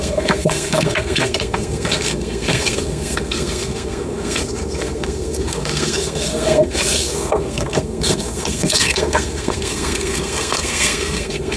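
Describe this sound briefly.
A sheet of paper being folded and creased by hand on a hard tabletop: irregular crinkles, short taps and rubbing strokes as the folds are pressed flat.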